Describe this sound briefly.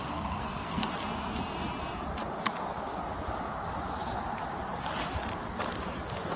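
Insects chirring steadily in long summer grass, a continuous high-pitched buzz, over a low rumble with a few sharp clicks.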